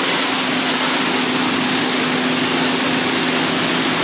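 Pressure washer spraying a jet of water onto concrete: a loud, steady hiss of the spray over the steady hum of the washer's pump motor.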